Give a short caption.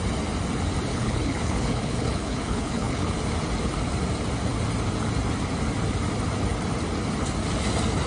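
Water pouring over a low weir into a churning pool, a steady low rushing roar.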